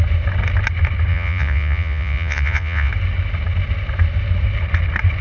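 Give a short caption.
Airflow buffeting the microphone of a wing-mounted camera on a hang glider in flight: a loud, steady low rumble.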